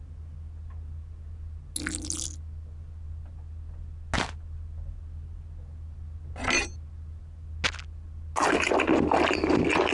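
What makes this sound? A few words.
LEGO bricks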